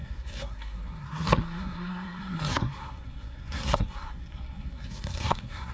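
A kitchen knife slicing an onion on a wooden cutting board, with five sharp chops about a second apart. Underneath is a steady low hum, and a low drawn-out tone rises and holds for about a second and a half starting a little over a second in.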